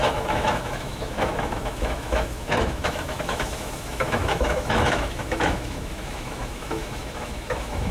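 A whisk clattering and scraping irregularly against a frying pan while onions and butter sizzle underneath, as flour is stirred in a little at a time to make a roux.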